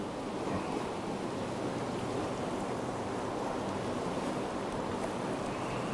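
Steady rush of fast water running through a small stream rapid.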